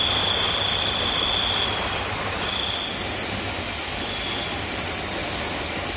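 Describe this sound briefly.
Insect chorus: a high steady chirring with short repeated calls.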